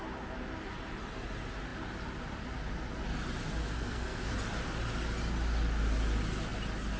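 A motor vehicle passing close on the road over background traffic: its engine and tyre rumble build to the loudest point about five and a half seconds in, then fade.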